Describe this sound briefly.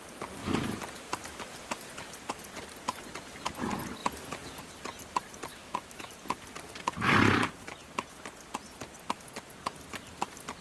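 A carriage horse's hooves clip-clopping on an asphalt road in a quick, even rhythm as it pulls the carriage. A few short, louder noises break in at intervals.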